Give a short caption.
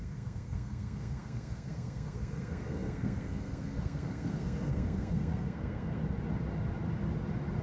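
Kintetsu 2000 series electric train heard from inside the car while it gathers speed: a whine from the motors and gears climbs slowly in pitch over the rumble of the wheels, and it grows louder as the train speeds up.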